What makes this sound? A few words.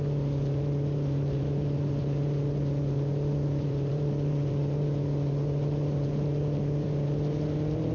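outboard motor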